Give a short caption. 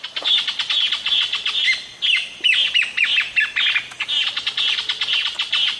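Caatinga cacholote singing.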